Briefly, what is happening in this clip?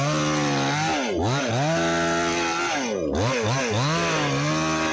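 Nagano MN 6000 two-stroke chainsaw cutting through a hardwood log at full throttle.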